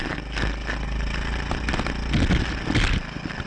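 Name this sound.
boat engine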